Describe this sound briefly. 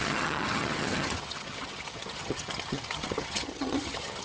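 Heavy rain pouring down, a dense steady hiss that swells louder several times.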